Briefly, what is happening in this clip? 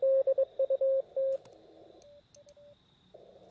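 Morse code (CW) tones from an Elecraft KX2 transceiver tuned to the 40 m band during a contest exchange.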